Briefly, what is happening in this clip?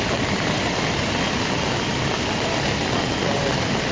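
Steady, loud rushing noise of heavy rain and flooding water.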